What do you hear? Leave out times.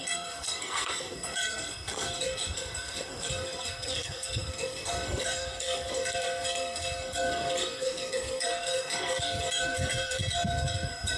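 Bells worn by grazing livestock clanking on and off, their ringing tones lingering and overlapping, with scattered sharp clicks.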